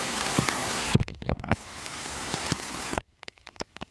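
Hard rain falling, a steady hiss peppered with sharp clicks of individual drops. About a second in the hiss gets quieter and single drop clicks stand out; about three seconds in the hiss cuts off suddenly, leaving scattered clicks.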